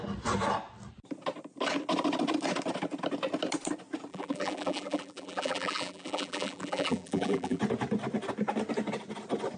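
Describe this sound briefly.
A paper bread bag crinkling.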